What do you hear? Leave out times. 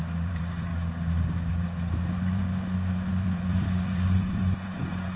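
Kubota DC-70 Plus rice combine harvester running steadily under load as it cuts and threshes.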